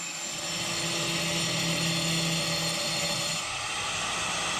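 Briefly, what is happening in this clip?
Handheld power cutter with a blade for tile running with a steady motor whine, its pitch and load shifting several times.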